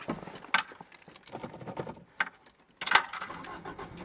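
Car keys jangling and clicking as they are handled at the ignition of a 1989 Toyota MR2, with scattered sharp clicks and a louder rattle about three seconds in.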